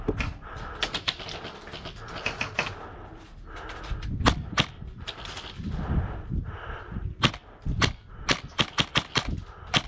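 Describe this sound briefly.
Airsoft guns firing: single shots and short bursts.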